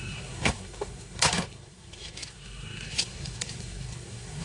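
Small plastic toys clacking and rattling as they are handled and sorted in a cardboard box: a sharp click, then a short rattle about one and a half seconds in, then a few lighter taps, over a steady low hum.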